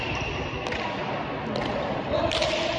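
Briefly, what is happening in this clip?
Basque hand-pelota rally.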